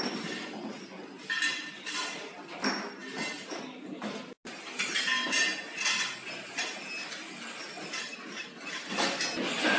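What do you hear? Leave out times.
Workshop clatter: metal parts clinking and knocking in short, irregular strikes over the factory's background noise.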